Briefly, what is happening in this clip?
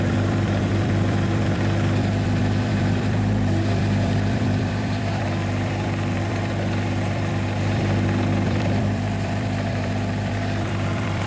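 Kubota U20 mini excavator's diesel engine running steadily.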